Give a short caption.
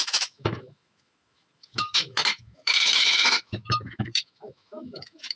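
Steel parts of a TT pistol's slide and barrel being worked apart by hand.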